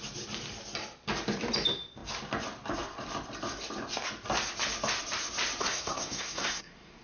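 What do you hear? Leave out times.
Wire brush scrubbing surface rust off a steel leghold trap in rapid back-and-forth strokes, with a few brief pauses.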